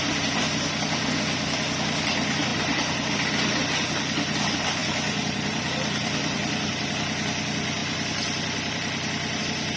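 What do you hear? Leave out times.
Mini excavator's diesel engine running steadily.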